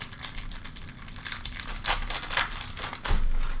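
Trading cards and plastic card packaging being handled, a busy crinkling, rustling crackle.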